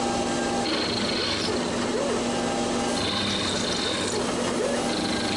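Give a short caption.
Taig CNC mill's end mill cutting cast iron, with the spindle and machine running steadily under an air jet's hiss that blows the chips away.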